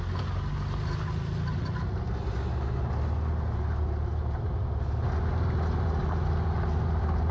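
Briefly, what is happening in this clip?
Air-cooled flat-four engine of a 1958 VW Bus running under load while driving a dirt trail, its note rising and falling a few times as the revs change, over steady tyre noise on the dirt.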